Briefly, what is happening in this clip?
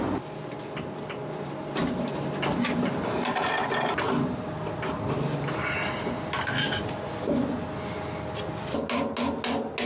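Hand tools working on the steel gear and housing of a milling machine's quill feed gearbox as the gear is freed from its shaft after the circlip. There is metal-on-metal scraping and prying throughout.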